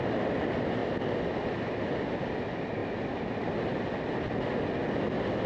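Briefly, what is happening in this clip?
Motorcycle riding at a steady cruising speed: a constant rush of wind and road noise with the steady hum of the engine underneath.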